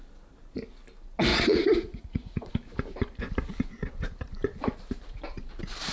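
A crusty seeded bread loaf being picked apart and crumbled by hand, making a run of small irregular crackles several times a second. A short burst of voice comes about a second in.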